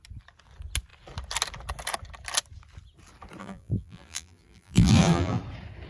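A few metallic clicks as the rifle is handled and readied, then, about four and a half seconds in, a single loud shot from an original Model 1867 Spencer rifle firing a .56-50 black-powder cartridge, its report ringing out and fading over about a second and a half.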